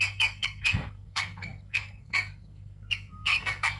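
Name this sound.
mouse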